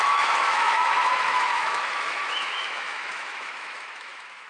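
Large theatre audience applauding after the talk's closing words. It swells in the first second, then fades steadily away.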